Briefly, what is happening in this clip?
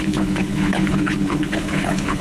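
A low steady hum with many irregular clicks and taps over it.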